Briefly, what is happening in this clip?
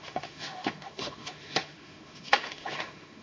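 Irregular small clicks, knocks and rustles of a plastic fuel pump module being handled and fitted together by hand.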